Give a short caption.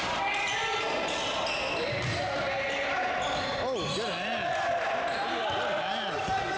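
Basketball game in play: the ball bouncing repeatedly on the gym floor amid players' indistinct voices, echoing in a large hall.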